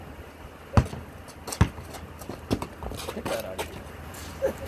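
Basketball bouncing on a hard court: single knocks about a second apart, then a quicker cluster of knocks near the end.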